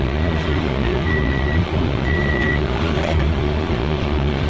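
Steady low rumble of city traffic, with three short high beeps about a second apart early on, like a vehicle's warning beeper, and a single sharp knock a little past the middle.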